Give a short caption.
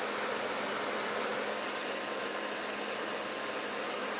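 Handheld hair dryer running steadily: a constant rush of air over a low motor hum.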